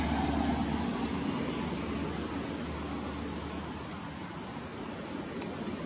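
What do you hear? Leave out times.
A steady outdoor background rumble that swells and fades, much like distant road traffic.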